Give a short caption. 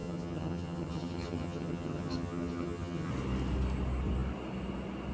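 Steady machine hum and whir, typical of rooftop air-conditioning condenser units running, with a few small clicks.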